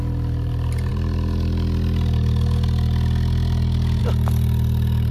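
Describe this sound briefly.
Mk1 Volkswagen Golf's inline-four engine idling steadily at the twin-tip exhaust, shortly after a cold start.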